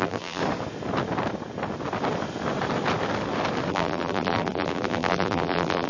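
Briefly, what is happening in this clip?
Wind buffeting the microphone on a moving motorcycle, a loud steady rush with the bike's running and road noise underneath.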